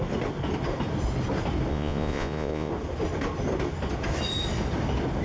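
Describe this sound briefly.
South Western Railway Class 444 electric multiple unit running out of the station, its wheels clattering over points and rail joints in a string of knocks.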